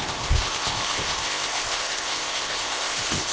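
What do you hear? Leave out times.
Chicken curry sizzling in a frying pan as it is stirred with a spatula.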